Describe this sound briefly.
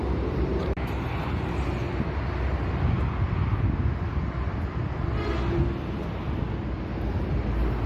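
Steady road-traffic noise: a continuous low rumble of vehicles passing on a highway.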